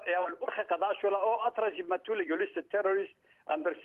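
Speech only: a man talking over a telephone line, with a brief pause near the end.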